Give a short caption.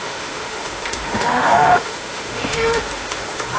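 Cows mooing again and again.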